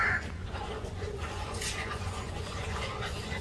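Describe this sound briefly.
Hand-milking a cow: streams of milk squirting into a bucket.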